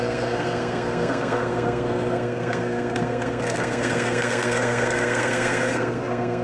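Benchtop drill press motor running with a steady hum as the bit drills into polycarbonate (Lexan) sheet, cutting easily with little resistance. A brighter, higher cutting sound rises about three and a half seconds in and again near the end as the bit bites into the plastic.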